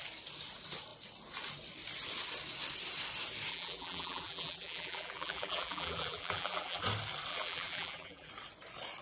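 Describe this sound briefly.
Scissors snipping through a folded bundle of pandan leaves, a long run of separate sharp snips at irregular spacing.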